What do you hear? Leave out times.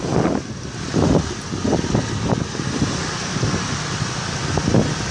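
Wind buffeting the microphone of a camera riding on a moving motor scooter, in uneven gusts, with the running of small scooter engines underneath.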